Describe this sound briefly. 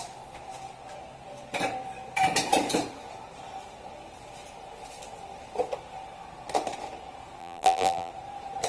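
Metal pot lids and bowls clanking and clattering in irregular bursts as washed dishes are handled and stacked, over a steady faint hum.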